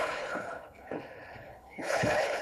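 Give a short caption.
A woman breathing hard through a standing leg exercise.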